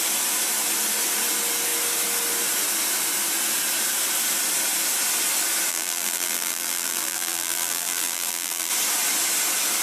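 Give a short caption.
Handheld electric hair dryer running on a steady blow, drying the yellow coating on a silk-screen printing frame. The airflow rush holds an even, unbroken level throughout.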